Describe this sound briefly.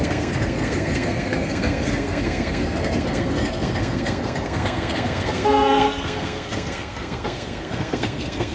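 Diesel train on the move.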